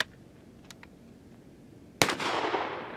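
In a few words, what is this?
shotgun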